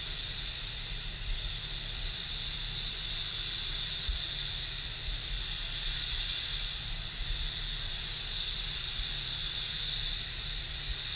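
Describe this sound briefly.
Gravity-feed spray gun hissing steadily as compressed air atomises clear coat, swelling and easing a little from pass to pass, over a steady low hum.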